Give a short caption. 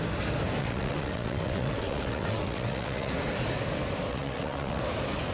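Double-stack intermodal freight train's container-laden well cars rolling past over a steel girder bridge: the steady running noise of wheels on rail.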